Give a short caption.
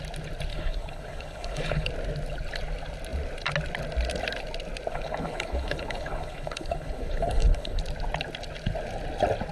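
Muffled underwater wash of moving water, heard through a GoPro's waterproof housing while snorkeling over a reef, with several sharp clicks scattered through it.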